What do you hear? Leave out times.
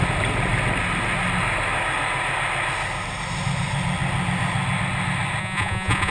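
Underwater recording beside a vessel's hull and propeller: a steady low machinery hum with a fine, fast pulse, carried through the water.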